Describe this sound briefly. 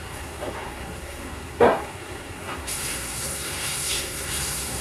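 Seasoning being mixed in a small ceramic bowl.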